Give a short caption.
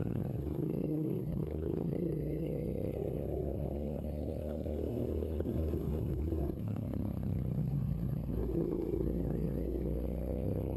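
Suzuki SV's V-twin motorcycle engine heard on board, pulling out and accelerating through the gears on warm-up laps. The engine note climbs with each gear and drops back at every change, several times over.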